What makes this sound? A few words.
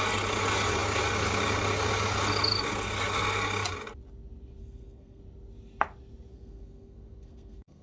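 drill press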